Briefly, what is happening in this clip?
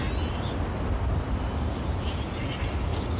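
Wind buffeting the microphone as a gusty low rumble, with faint high-pitched chirping calls in the background.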